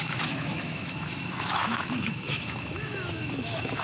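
Outdoor ambience on dry leaf-litter ground: a steady high-pitched drone with scattered rustles and clicks, a louder rustle about two seconds in, and a short gliding call near the end, under faint voices.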